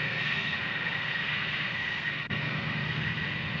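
Jet engine running steadily on the flight line: a high-pitched turbine whine over a rushing roar.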